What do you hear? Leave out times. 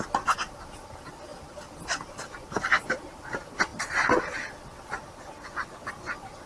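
Tennis rally: sharp pops of racquet strikes on the ball and ball bounces, spaced irregularly.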